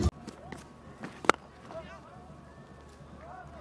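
Cricket bat striking the ball: a single sharp crack about one and a half seconds in, over quiet ground ambience.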